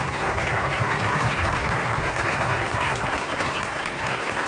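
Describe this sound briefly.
Sustained applause from a large audience giving a standing ovation.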